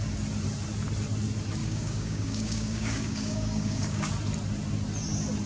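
Steady low hum of an engine running, with a few faint short squeaks over it.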